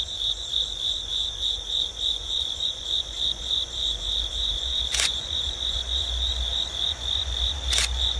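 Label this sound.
train horn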